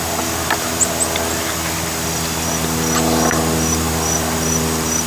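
A cricket chirping, short high chirps about two a second, setting in a couple of seconds in, over a steady low hum. A few sharp clicks come from handling.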